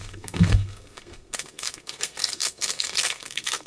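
A couple of dull thumps in the first second, then a foil trading-card pack wrapper crinkling and tearing as the pack is ripped open and handled.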